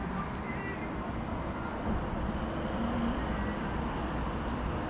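City street ambience: a steady hum of road traffic with faint voices of passers-by.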